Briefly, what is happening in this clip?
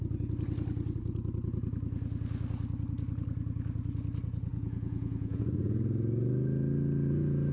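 Polaris Sportsman 850 ATV's parallel-twin engine through an MBRP aftermarket exhaust, revving hard and easing off again and again as it pushes through deep mud.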